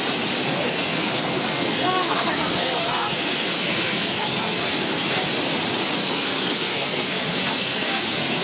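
QX 22 air-bubble fruit and vegetable washing machine running: a steady, loud rush of water from its spray nozzles and bubbling wash tank.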